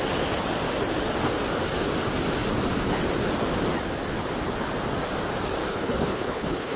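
Steady hissing noise with a thin high whine in it. It starts abruptly and eases slightly about four seconds in.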